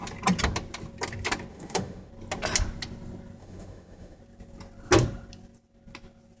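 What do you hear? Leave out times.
A plastic water bottle is handled in a freezer, crinkling and clicking and knocking against the shelf.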